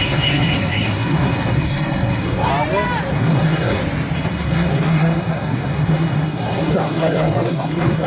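Steady low hum of busy street noise, with voices talking briefly in the background.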